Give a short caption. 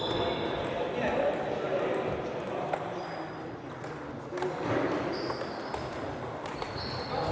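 Table tennis balls clicking off bats and tables, in quick rallies from several matches at once in a sports hall, over a murmur of voices.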